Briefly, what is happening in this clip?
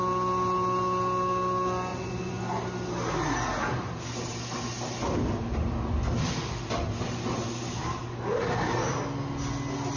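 Haas CNC mill spindle running with a steady whine while coolant sprays.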